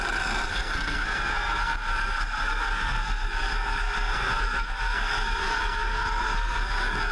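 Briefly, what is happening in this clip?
Go-kart engine running at speed on track, heard from on board the kart: a loud, steady engine note whose pitch drifts gently up and down as the revs change through the corners.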